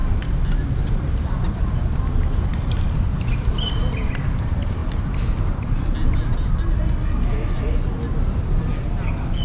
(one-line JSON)
{"title": "Taipei Confucius Temple, Taiwan - In the square", "date": "2017-04-09 17:28:00", "description": "In the square, Traffic sound, sound of birds", "latitude": "25.07", "longitude": "121.52", "altitude": "7", "timezone": "Asia/Taipei"}